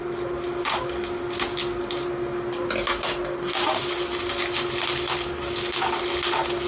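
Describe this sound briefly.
Plastic bubble wrap crinkling and crackling as it is handled and pulled open from around a boxed RAM kit.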